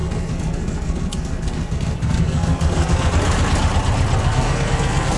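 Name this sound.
car engine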